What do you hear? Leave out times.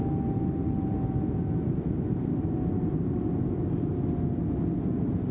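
Steady cabin noise of an Airbus A319-112 in descent, heard from inside the passenger cabin: the rush of the CFM56 turbofans and airflow.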